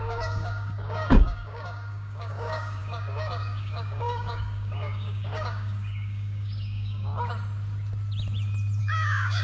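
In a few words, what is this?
goose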